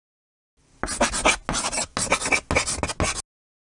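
Chalk writing on a chalkboard: a run of about a dozen short strokes, starting about a second in and stopping shortly before the end.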